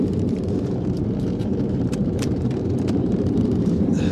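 Jet boat engine idling, a steady low rumble, with a few sharp clicks of handling in the boat.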